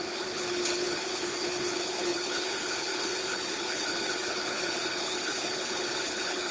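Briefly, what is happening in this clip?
Countertop blender motor running steadily at high speed, puréeing a hot sweet pea and basil sauce.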